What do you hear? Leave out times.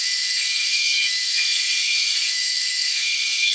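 Metal lathe turning a flathead Ford flywheel while the tool takes a facing cut across it: a steady high-pitched whine and hiss.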